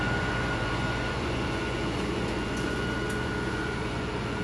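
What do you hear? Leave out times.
LS XR3135 compact tractor's diesel engine running steadily.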